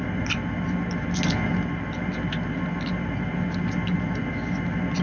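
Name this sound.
paper handling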